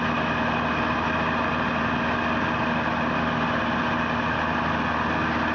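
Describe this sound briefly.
Cessna 172Q Cutlass's four-cylinder Lycoming O-360 engine and propeller droning steadily in cruise flight, heard inside the cabin with the rush of air over the airframe.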